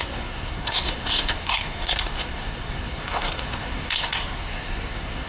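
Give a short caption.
Ratchet wrench with an 8mm six-point socket clicking in short irregular runs as it works the throttle body bolts loose.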